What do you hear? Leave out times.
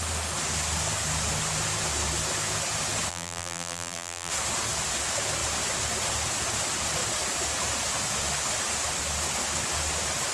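Shallow stream running fast over rocks, a steady, unbroken rush of water.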